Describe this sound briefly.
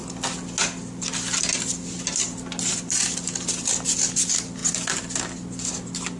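Scissors cutting thick corrugated cardboard.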